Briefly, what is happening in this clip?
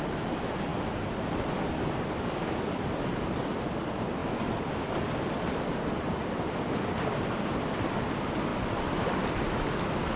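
Fast river current rushing through whitewater rapids.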